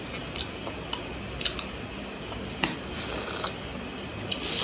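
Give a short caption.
Close-up eating sounds of a piece of pork being bitten and chewed: a few faint mouth clicks.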